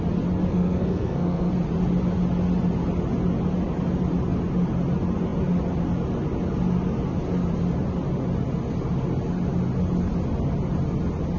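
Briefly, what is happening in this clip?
Steady low drone of a container ship's engines and machinery, an even hum with a constant rush of noise over it.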